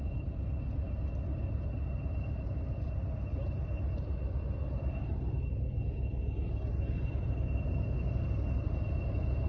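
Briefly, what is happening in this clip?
English Electric Class 40 diesel locomotive 40106, its 16-cylinder turbocharged engine running with a steady deep drone under the high, steady turbocharger whistle that gives the class its 'Whistler' nickname. The sound slowly grows louder as the engine room and radiator grilles draw near.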